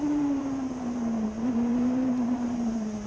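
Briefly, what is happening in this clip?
Race car engine heard from on board: two quick blips of the throttle.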